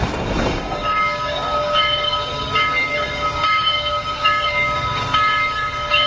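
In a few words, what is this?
locomotive bell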